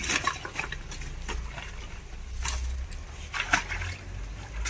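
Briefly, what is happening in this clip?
Scattered knocks and clatter from a wooden ladder being shifted against the ditch bank, with light splashing of muddy water around a trapped dog.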